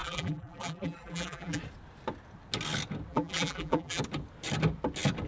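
Hand ratchet clicking in quick, irregular runs as it is worked back and forth to loosen an 8 mm bolt by hand.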